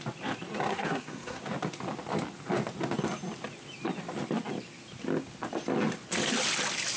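A toddler clambering up a wet inflatable vinyl slide, with irregular knocks and squeaks, then sliding down into a shallow paddling pool with a splash about six seconds in.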